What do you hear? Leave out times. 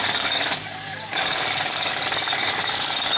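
Pneumatic jackhammer hammering rapidly as it breaks up pavement.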